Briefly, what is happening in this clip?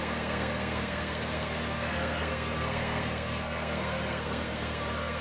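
John Deere 318 garden tractor's air-cooled two-cylinder Onan engine running steadily as the tractor drives along.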